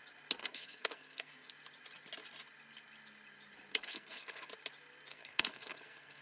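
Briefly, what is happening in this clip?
Snap-off craft knife trimming a cut-out in a thin plastic toy-boat deck: scattered quick scrapes and clicks of blade on plastic, with a few sharper knocks as the part is turned and handled, over a faint steady hum.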